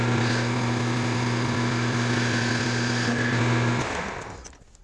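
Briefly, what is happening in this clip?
Metal lathe running with a steady hum while taking a light facing cut on a steel shank.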